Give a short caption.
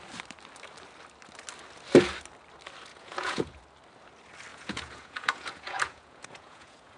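Footsteps crunching through dry leaf litter and twigs, with wooden knocks as log poles are handled against a pole shelter frame.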